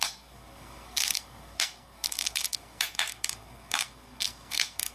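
Bubbles of HHO (oxyhydrogen) gas on the surface of water in a bucket igniting one after another under a lighter flame: a string of sharp pops at irregular intervals, some coming in quick clusters.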